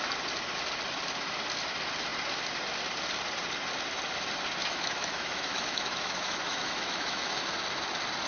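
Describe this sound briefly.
Construction and demolition waste recycling plant running: a steady, even mechanical din of its machinery.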